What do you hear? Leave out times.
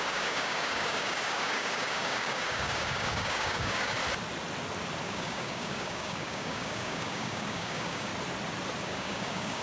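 Muddy floodwater of a swollen creek rushing steadily past.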